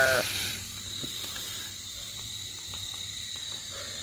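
A drawn-out, quavering vocal call that ends about half a second in, followed by faint outdoor background with a steady high insect trill and a few soft ticks.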